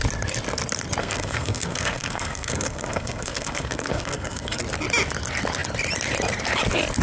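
Sulphur-crested cockatoos cracking sunflower seeds and rummaging through a tub of mixed seed: a dense, irregular run of small crunching clicks.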